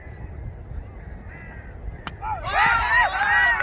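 A crow cawing close by: a run of loud, harsh caws, about three a second, starting about halfway through, preceded by a single sharp knock.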